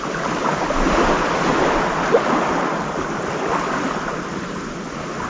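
Small waves washing gently onto a sandy beach, a steady wash that swells slightly about a second in. A single short click about two seconds in.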